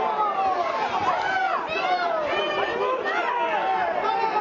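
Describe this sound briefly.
Many voices at once: a rugby crowd's chatter and shouts overlapping, with no single voice standing out.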